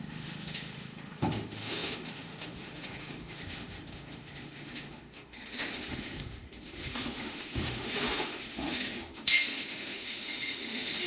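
Steel reinforcing bars and stirrups clinking and knocking irregularly as they are handled on slab formwork. Near the end there is a hiss lasting about two seconds.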